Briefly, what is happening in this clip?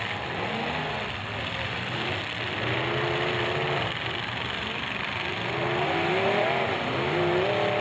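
Engines of several full-size demolition derby cars running and revving together, pitch rising and falling, over a steady din.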